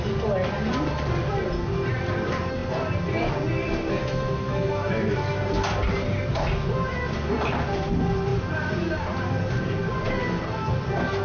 Treehouse restaurant Kaslo, BC, Canada - Treehouse Restaurant Kaslo BC
20 March 2014